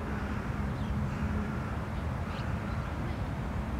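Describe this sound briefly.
Outdoor park ambience: a steady low hum with a few faint bird chirps.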